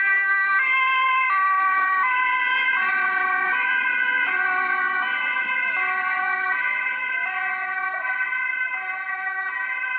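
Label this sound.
ambulance siren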